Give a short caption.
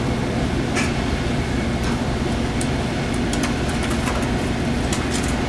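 Steady low hum with faint, scattered light clicks and taps from kittens' paws and claws scrabbling on a concrete floor and a plastic crate.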